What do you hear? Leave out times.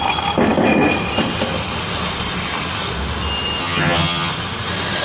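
Leftover rice tipped from a plastic container into a stainless steel pot: mostly quiet.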